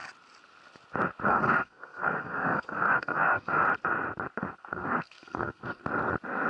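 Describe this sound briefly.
Water slapping and sloshing against a waterproof camera housing as it bobs at the surface, heard as runs of rapid, irregular knocks with a hollow ring.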